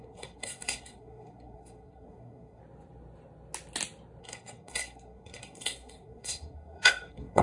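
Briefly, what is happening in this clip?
Crab shell cracking and snapping as it is broken open by hand.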